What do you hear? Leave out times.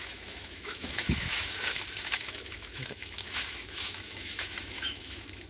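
Dry sugarcane leaves and stalks rustling and crackling as someone moves through the thicket.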